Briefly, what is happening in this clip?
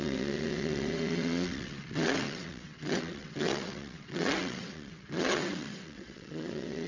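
Ducati Panigale V4's V4 engine, on an aftermarket exhaust, idling steadily.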